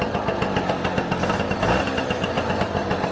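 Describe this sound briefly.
The 50 cc two-stroke single-cylinder engine of a Balkan 50 Mk3 moped, running at idle just after starting, its speed rising and falling a little. This is the moped's first start after a year standing.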